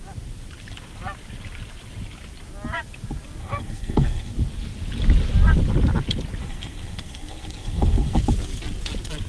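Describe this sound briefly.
Canada goose honking.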